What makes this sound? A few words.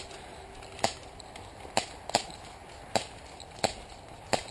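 airsoft gun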